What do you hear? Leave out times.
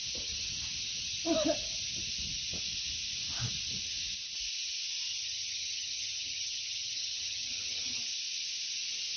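Steady, high-pitched insect chorus filling the air.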